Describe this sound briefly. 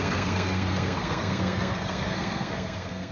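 Kubota DC-70 rice combine harvester running as it cuts rice: a steady diesel engine drone under a broad mechanical rattle.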